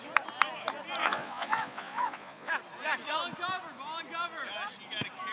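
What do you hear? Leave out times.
Voices of players calling and shouting across an open soccer field, too distant for the words to be made out.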